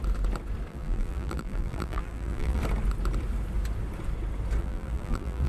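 A vehicle driving along a rough concrete road: a steady low rumble, with many short rattles and knocks scattered through it.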